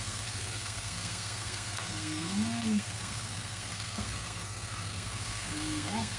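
Shrimp, broccoli and onion sizzling in a nonstick frying pan as a spatula stirs them, with one sharp click about one and a half seconds in.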